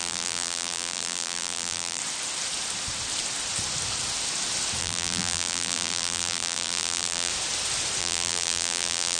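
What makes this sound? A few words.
rain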